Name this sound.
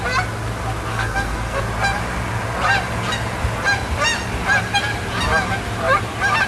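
river, bird flock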